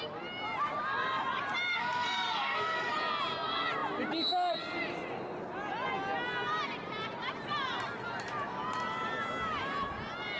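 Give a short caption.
Several voices shouting and calling out over one another during play in a women's lacrosse game.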